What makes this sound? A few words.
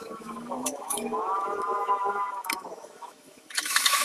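sewing machine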